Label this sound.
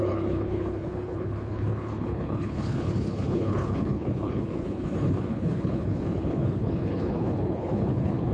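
vehicle engine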